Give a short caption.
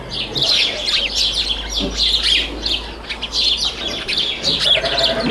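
Farmyard birds: chickens clucking now and then over a constant, dense high-pitched chirping and tweeting of birds.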